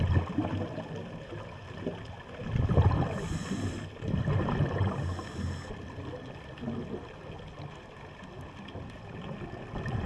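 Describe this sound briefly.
Scuba diver breathing through a regulator, picked up by an underwater camera.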